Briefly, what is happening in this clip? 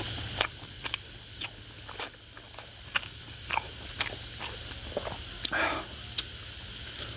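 Close-up eating sounds of rice and fish curry eaten by hand: wet chewing, lip smacks and many small clicks. A steady high-pitched whine runs underneath.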